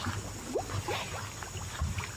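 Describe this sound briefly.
Feet splashing through shallow muddy swamp water as a person wades, in irregular bursts.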